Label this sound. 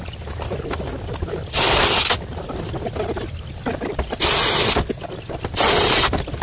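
cordless drill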